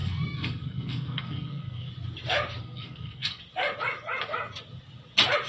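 Small dog shut in a plastic pet carrier, barking and yipping in short scattered bursts with a quicker run of yips in the second half, over a steady low hum.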